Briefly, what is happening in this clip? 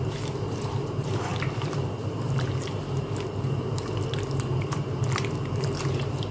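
Raw chicken pieces being tossed and turned in a spice marinade in a glass bowl with tongs: wet squishing and squelching with scattered light clicks. A steady low hum runs underneath.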